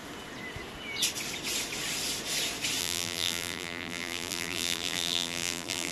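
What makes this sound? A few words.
birds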